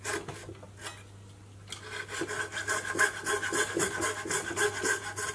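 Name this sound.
saw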